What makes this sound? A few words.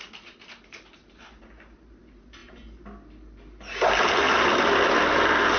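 cordless drill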